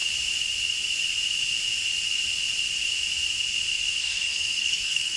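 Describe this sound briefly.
Steady chorus of rainforest insects, high-pitched and unbroken.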